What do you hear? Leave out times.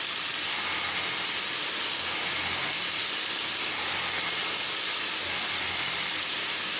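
Steady machine-shop din of CNC machines and shop equipment running: a constant hiss with a low hum that swells and fades.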